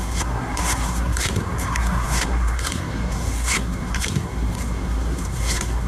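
Stack of baseball trading cards being flipped through by hand, each card slid off the front of the stack with a faint slide and soft click, repeating every second or so.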